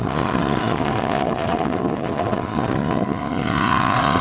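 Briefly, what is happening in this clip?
Honda XR250 Tornado dirt bike's single-cylinder four-stroke engine revving up and down as it is ridden through loose sand.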